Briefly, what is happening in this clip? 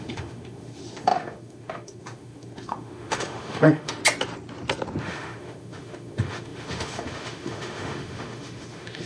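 A Rottweiler chewing and crunching food eaten from a hand, in irregular bites, over a steady low hum.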